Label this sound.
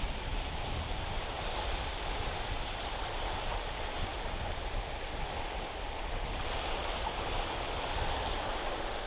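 ocean waves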